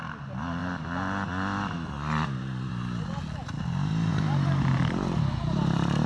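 Enduro motorcycle engine heard from the rider's helmet while riding, its revs rising and falling with the throttle; it gets louder from about two-thirds of the way in.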